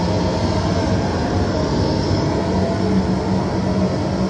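Electric air blower of a ball-launching play tower running: a steady rush of air over a low hum.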